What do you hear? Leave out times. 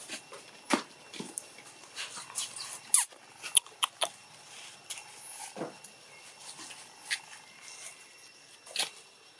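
Footsteps on dry leaf litter.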